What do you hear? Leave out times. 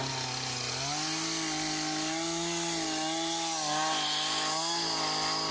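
Two-stroke chainsaw carving into a log at high revs. The engine pitch wavers as the chain bites into the wood.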